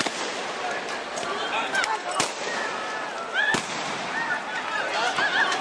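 Sharp bangs of police firing in a street clash, about four reports spaced a second or two apart, over a continuous din of men shouting.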